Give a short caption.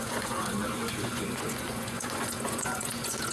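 Hot roasting-pan juices pouring in a thin stream into a ceramic bowl.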